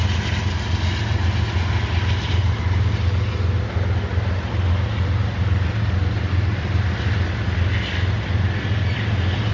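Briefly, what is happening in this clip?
Train passing: the steady low drone of diesel locomotives.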